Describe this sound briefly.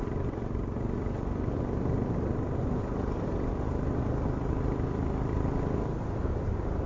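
Royal Enfield Bullet motorcycle's single-cylinder engine running, its pitch rising and falling a few times.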